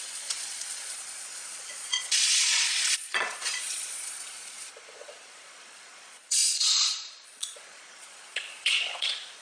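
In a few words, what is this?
frying pan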